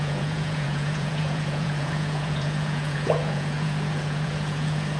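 Water trickling and splashing into a koi fry tank from an inlet pipe, over a steady low hum. A brief rising squeak about two-thirds of the way through.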